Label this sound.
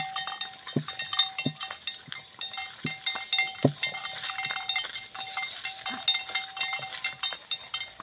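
cow hooves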